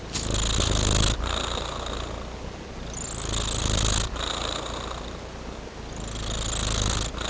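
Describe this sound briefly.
Tabby cat purring steadily and close.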